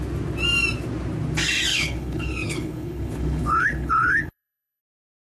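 Indian ringneck parakeet giving short chirping calls, with a harsh noisy burst about one and a half seconds in and two loud rising calls near the end, over a low background rumble. The sound cuts off abruptly shortly before the end.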